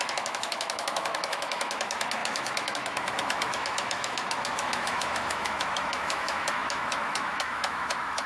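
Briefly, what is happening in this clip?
Freehub of a Xentis Mark 1 carbon rear wheel ticking as the wheel spins freely and coasts down, over a steady whir.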